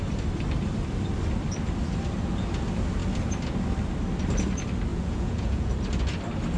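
Safari truck driving along: a steady engine and road rumble, heavy in the bass, with a few faint clicks and rattles.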